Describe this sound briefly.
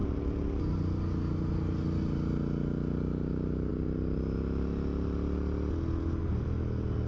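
Motorcycle engine accelerating through the gears.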